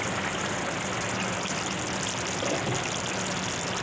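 Thick pea and paneer curry simmering in an open frying pan, bubbling steadily with a few small pops.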